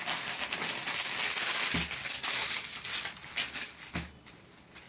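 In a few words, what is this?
plastic packaging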